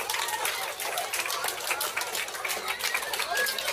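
Many children and teachers clapping their hands, dense scattered claps mixed with chattering and calling voices.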